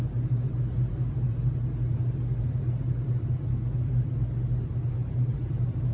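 Steady low background hum and rumble with no distinct events.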